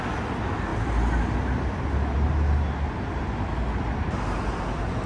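City street ambience: steady traffic noise with a low rumble that grows louder around the middle.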